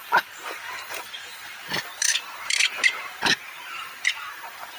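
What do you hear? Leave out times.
Newborn macaque giving short, high-pitched squeaks and cries, scattered irregularly, a dozen or so through the stretch.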